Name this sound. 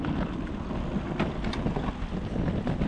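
wind noise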